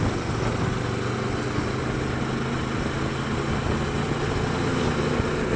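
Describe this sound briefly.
Kawasaki Versys 650's parallel-twin engine running on the road, its note rising and falling with the throttle, under steady wind noise on the microphone.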